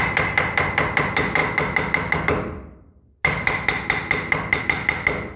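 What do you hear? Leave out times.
Steel wood-carving chisel driven into hardwood with quick hammer taps, each tap ringing like metal.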